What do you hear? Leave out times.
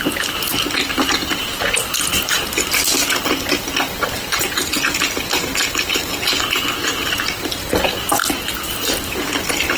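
Close-miked wet eating sounds: chewing and slurping of pan-fried soup dumplings in chili oil, with a steady stream of small crackling mouth clicks.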